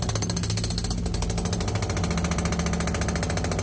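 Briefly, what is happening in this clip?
Jackhammer breaking out hardened concrete inside a concrete mixer truck's drum, hammering continuously.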